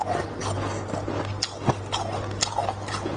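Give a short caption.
Freezer frost being scraped up by gloved hands and crunched between the teeth, close to the microphone: a dense run of crisp crunches and crackles.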